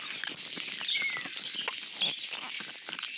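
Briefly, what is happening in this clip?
Recorded birdsong: many small birds chirping and twittering in a dense, continuous chorus, with scattered light clicks.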